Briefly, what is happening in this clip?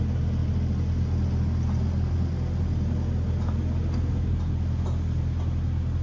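Kubota KX057 mini excavator's diesel engine running steadily while it tears into a fiberglass boat, with a few sharp knocks and cracks.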